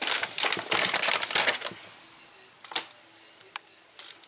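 Clatter of hard objects being handled: a quick run of sharp clicks and knocks lasting about two seconds, then a few single clicks, one with a brief metallic ring.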